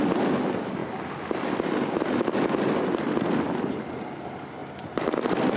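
Dry grass and brush burning, crackling densely with many small pops.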